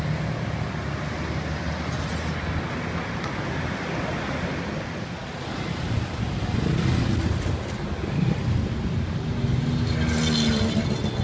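City street traffic: cars, taxis and motorcycles driving past with engines running. One vehicle passes louder about six and a half seconds in, and another about nine and a half seconds in.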